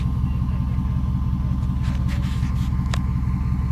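Engine of an off-road vehicle idling close by, a steady low rumble with no revving. There is a single sharp click a little after three seconds in.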